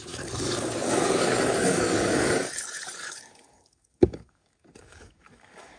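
Water running from an outdoor tap into a plastic basin, growing louder as it fills and stopping about three seconds in. A single sharp knock follows a moment later.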